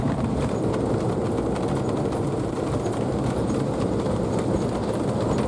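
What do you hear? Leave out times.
Inside the cab of an Alco WDM-3D diesel locomotive running at speed: steady engine and wheel-on-rail rumble.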